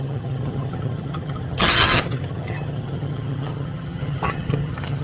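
A cordless driver runs briefly, about one and a half seconds in, backing out a cover screw. Under it is the steady low hum of the furnace blower running, with a few small clicks near the end.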